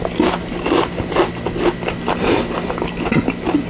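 Close-up crunching and chewing of a homemade breaded fried chicken tender, its crisp crust crackling as it is bitten and chewed. The sharpest crunches come about half a second in and again near the end.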